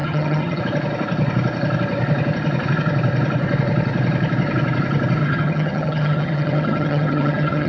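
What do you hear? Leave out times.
Off-road motorcycle engine running at a steady speed, its pitch holding level with no clear revving.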